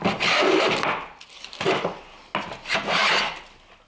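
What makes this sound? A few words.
hand plane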